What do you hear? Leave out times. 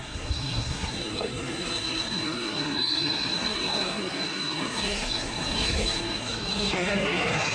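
Battery-powered leaf blower running steadily, a high electric whine over a rush of air as it blows grit and debris off a brick paver walkway.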